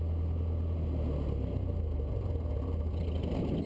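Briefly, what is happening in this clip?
Cessna's piston engine droning steadily in the cabin.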